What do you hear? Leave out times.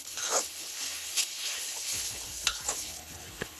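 Chopped winged beans sizzling with a steady hiss in a large metal pot, while a wooden-handled spoon stirs them with irregular scrapes against the pot.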